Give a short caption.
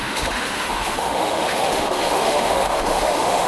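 Rain falling and muddy runoff water flowing along a dirt street and its gutter.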